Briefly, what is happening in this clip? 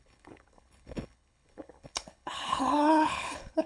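A person sipping sake from a cup.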